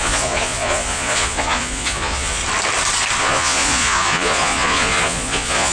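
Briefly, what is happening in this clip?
Chicken heart skewers sizzling over a charcoal grill, with a steady crackle and many small pops.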